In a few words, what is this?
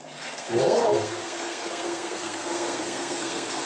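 water tap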